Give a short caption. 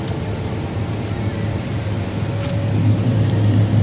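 John Deere S780 combine running, a steady low drone heard from inside the cab, while its unloading auger is engaged and pouring soybeans into a grain trailer.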